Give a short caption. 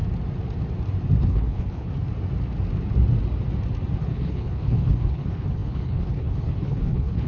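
Car driving on a rain-soaked highway, heard from inside the cabin: a steady low rumble of road and tyre noise with rain and spray on the car.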